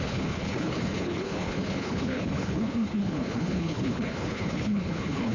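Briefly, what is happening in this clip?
Steady airliner cabin hum inside a Boeing 777-200, with a low murmur of passenger voices.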